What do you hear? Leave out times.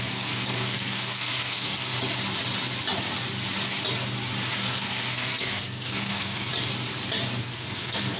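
Shrimp and chilies sizzling in hot oil in a wok while a metal spatula stirs them, scraping and clacking against the pan.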